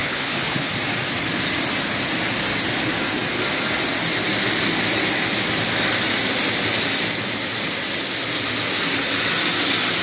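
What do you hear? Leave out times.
Märklin H0 model trains running on the layout.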